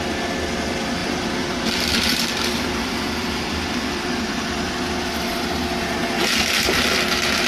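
Roomba robot vacuum running with a steady motor hum. Twice there is a spell of crackling and crunching, briefly about two seconds in and for longer near the end, as it takes in dried dog poop, hair and wood debris.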